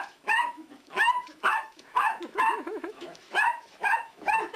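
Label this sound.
dog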